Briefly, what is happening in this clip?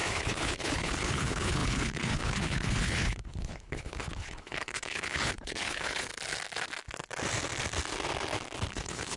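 Red Velcro hook-and-loop strips being peeled apart slowly by hand.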